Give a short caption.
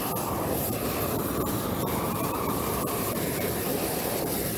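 Long-wand propane weed-burner torch running steadily, its flame swept over timber boards to char the surface lightly.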